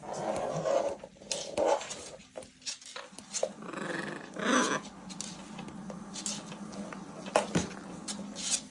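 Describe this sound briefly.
Macaws giving harsh, rough calls at each other in several short bouts.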